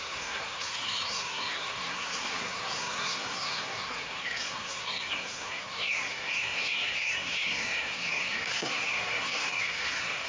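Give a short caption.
Small birds chirping and calling, with quick runs of trilled notes, over a steady outdoor background.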